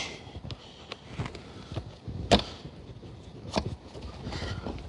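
Irregular knocks and clicks of parts being handled and fitted on a personal watercraft, the loudest about two and a half seconds in, with a short hiss at the very start.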